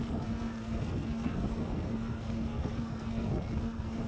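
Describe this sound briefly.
Wind buffeting the microphone of a camera mounted on a moving mountain bike, with a steady droning hum under it.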